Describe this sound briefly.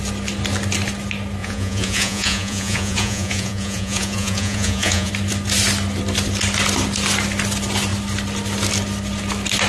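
A sheet of paper being folded and its creases pressed flat by hand on a tabletop: faint, scattered rustles and soft taps, over a steady low hum.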